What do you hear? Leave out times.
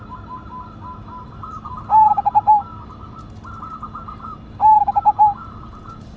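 Zebra dove (perkutut) cooing.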